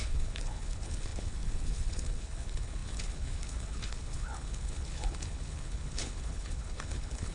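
Shovel digging into forest soil and leaf litter: the blade crunching and scraping through earth and dry leaves, with scattered short clicks over a steady low rumble.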